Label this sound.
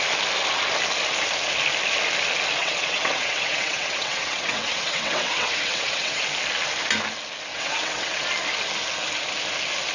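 frying vegetables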